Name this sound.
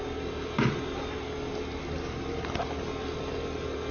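kitchen hum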